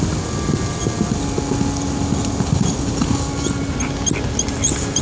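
A pony's hooves thudding irregularly on soft grass and sand as it moves along.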